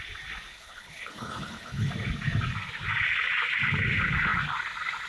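Blackwater sewage being pumped down a pump-out hose and clear pipe, rushing and gurgling in surges, and growing louder and steadier about three seconds in.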